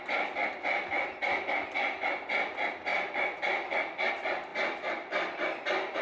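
Gauge 1 model steam locomotive chuffing in an even rhythm, about four chuffs a second, while running with a train of silo wagons.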